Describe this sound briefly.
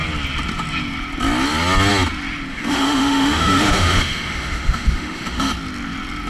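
Off-road dirt bike engine ridden through the gears, its pitch rising and falling again and again with the throttle.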